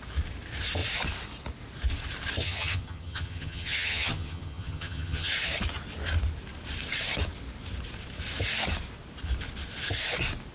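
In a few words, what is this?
paper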